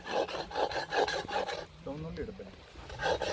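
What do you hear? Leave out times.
Steel ladle scraping and stirring sliced onions, green chillies and curry leaves frying in a black iron kadai, a quick run of scraping strokes with a sizzle beneath.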